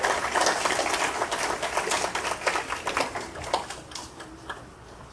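Audience applauding, a dense patter of hand claps that dies away about four and a half seconds in.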